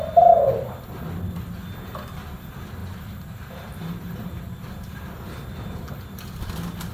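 Spotted dove cooing: one loud call at the very start, followed by softer, deep coos repeating every second or two.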